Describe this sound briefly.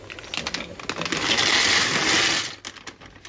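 Dry farfalle (bow-tie) pasta poured from its plastic bag into a pot of hot water.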